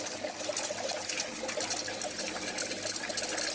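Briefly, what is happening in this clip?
Water trickling from thin clear feeder tubes into the PVC pipes of a hydroponic system, a steady running trickle.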